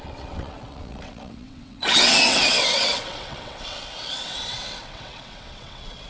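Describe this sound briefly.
Brushless electric motor of a Losi 1968 Ford F100 RC drag truck whining under hard acceleration.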